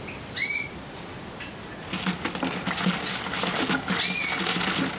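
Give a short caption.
Texas clearbody crested budgerigars scrabbling and fluttering in a paper-lined wooden box, giving dense stretches of scratchy patter, with four short chirps.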